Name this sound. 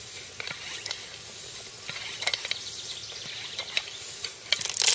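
airsoft pellets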